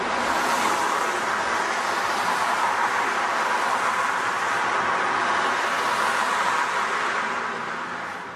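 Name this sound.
traffic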